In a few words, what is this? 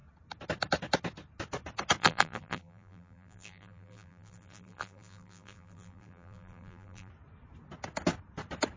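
knocking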